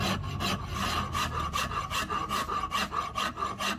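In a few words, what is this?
wood rasp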